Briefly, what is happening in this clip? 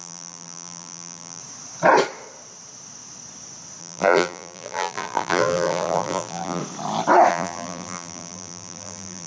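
Rottweilers barking.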